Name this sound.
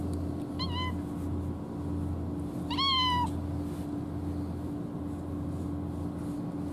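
cat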